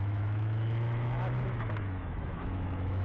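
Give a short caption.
Motorcycle engine running close by at steady revs. Its pitch dips and climbs back several times as it slows and picks up speed, over a steady rush of wind noise.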